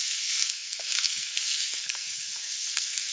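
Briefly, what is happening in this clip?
Bacon sizzling in a cast iron skillet over campfire embers, a steady hiss full of small crackles and pops, with a wooden spatula stirring and scraping it now and then.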